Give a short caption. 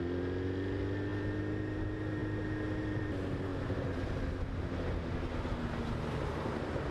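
Suzuki Hayabusa inline-four engine running under the rider at town speed, its pitch rising and falling with the throttle, mixed with wind and road noise.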